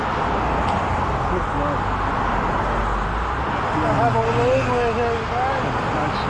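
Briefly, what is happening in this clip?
Steady road traffic noise from cars driving in the lanes alongside, mixed with wind rushing on the microphone of a moving bicycle.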